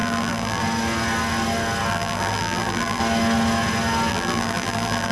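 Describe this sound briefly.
Steady droning hum made of several held tones, slowly swelling louder throughout.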